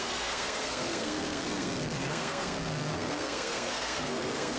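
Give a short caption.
Dirt-track late model race car's V8 engine, heard from inside the cockpit.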